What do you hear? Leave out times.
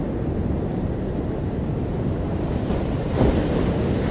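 Steady low rumbling noise on the microphone.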